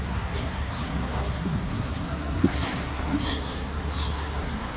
Common house martin - Delichon urbicum
Common house martin (Delichon urbicum) singing. Village life on a Saturday afternoon. Recorded with Zoom H2n (XY, on a tripod, windscreen) from just below the nest.
Varaždinska županija, Hrvatska